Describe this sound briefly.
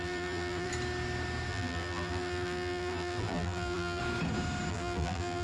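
Hydraulic four-roll plate bending machine humming steadily.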